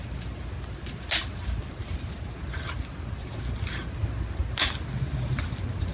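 Two sharp clicks from a baitcasting reel being handled, about three and a half seconds apart, with a few faint ticks between, over quiet room tone.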